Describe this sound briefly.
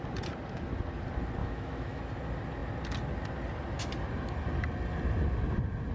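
GE AC44i diesel-electric locomotive engine running with a steady low rumble and a held whine, with scattered sharp clanks from the train.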